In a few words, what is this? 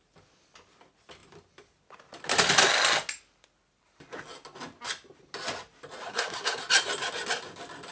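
reciprocating saw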